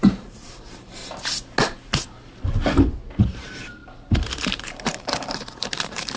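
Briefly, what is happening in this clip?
Off-camera crinkling and tearing handling noise, like packaging being worked by hand, broken by scattered sharp clicks.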